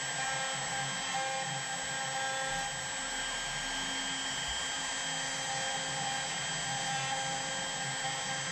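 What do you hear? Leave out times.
CNC router spindle running steadily, a small bit routing an inlay pocket into end-grain hard maple: an even whine of several high tones over the hiss of cutting.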